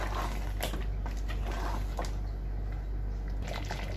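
A spatula stirring and scraping through thick curry gravy in a cooking pot, with a few sharp clicks as it knocks against the pot, over a steady low hum.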